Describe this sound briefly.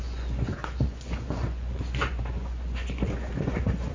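A Shetland sheepdog and a Jack Russell terrier play-fighting: panting, with many short sharp snaps and scuffles as they wrestle on couch cushions.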